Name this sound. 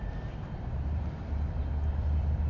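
background rumble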